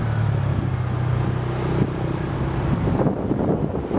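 Small motorbike engine running steadily at a cruise, heard from the machine being ridden, with road noise. Wind buffets the microphone in the last second.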